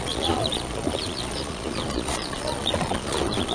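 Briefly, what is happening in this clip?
Ducklings peeping faintly in many quick, high cheeps, with a few small taps of bills pecking feed in a plastic basin.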